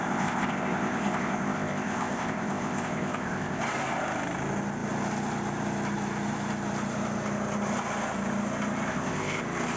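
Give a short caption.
Engine-driven forage chopper running under load, shredding leafy branches into green fodder. The engine's note dips briefly a few times as branches are fed in.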